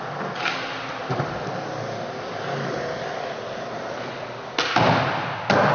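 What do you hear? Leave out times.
Skateboard wheels rolling on smooth concrete, broken by sharp board pops, landings and slaps.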